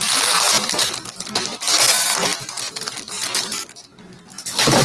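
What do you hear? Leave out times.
Rustling and handling noise in two long bursts.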